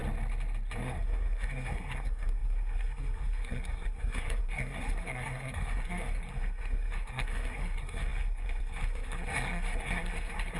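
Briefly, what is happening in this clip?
1986 Toyota pickup with a 22R four-cylinder engine driving over a rough gravel dirt track, heard close to the front wheel: steady engine and tyre noise with frequent knocks and jolts.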